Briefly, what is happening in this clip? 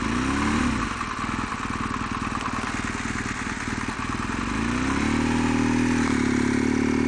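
BMW R1200 GS Adventure's flat-twin engine running through a roundabout.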